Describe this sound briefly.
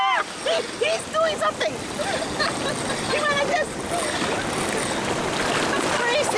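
Short, high excited cries and laughter from a few people, over a steady wash of surf and wind at the water's edge.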